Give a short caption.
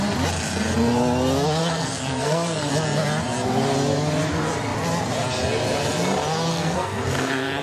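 Several small two-stroke kids' motocross bikes revving up and down as they ride around the track, their engine notes overlapping and rising and falling continuously.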